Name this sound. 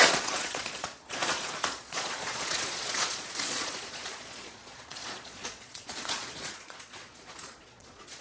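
plastic wrapping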